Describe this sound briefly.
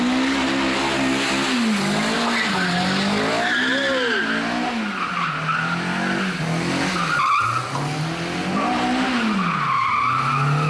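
Honda S2000 doing donuts.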